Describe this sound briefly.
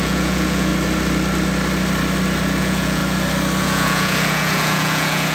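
Small Honda gasoline engine running steadily, driving the Comet pump of a soft wash system.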